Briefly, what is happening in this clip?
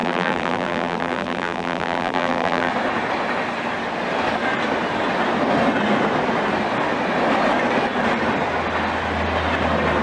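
Express train passing at high speed.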